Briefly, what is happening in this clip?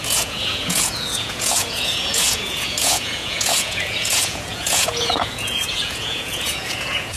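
Birds chirping, with several quick runs of rapidly repeated high chirps. Under them are sharp clicks of red onions being cut on a boti, a fixed curved kitchen blade.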